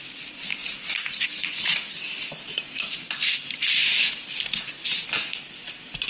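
Wooden rolling pin rolled back and forth over a crustless bread slice on a plastic cutting board: scattered light knocks and clicks of the pin against the board, with a short rubbing swish a little past halfway.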